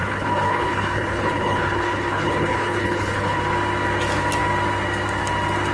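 Electric stand mixer running steadily, its whisk beating cake batter in a stainless steel bowl: a constant motor hum.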